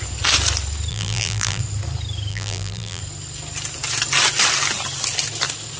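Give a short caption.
Outdoor ambience.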